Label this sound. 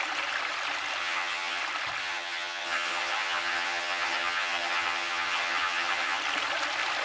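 waterfall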